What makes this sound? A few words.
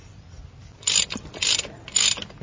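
ratchet wrench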